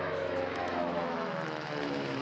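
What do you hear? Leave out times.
Twin Pratt & Whitney R-985 Wasp Junior radial engines of a Beech C-45 Expeditor passing low overhead.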